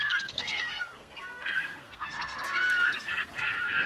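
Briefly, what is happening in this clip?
Many birds calling at once.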